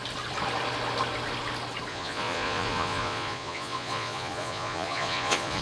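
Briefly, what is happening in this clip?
Water trickling and splashing steadily in a fish tank.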